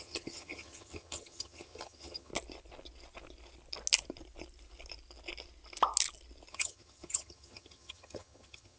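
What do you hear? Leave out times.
Close-miked biting and chewing of a Wendy's Dave's Bacon Classic burger with bacon, lettuce, tomato, pickles, onion, ketchup and mayo: wet smacking clicks and soft crunches.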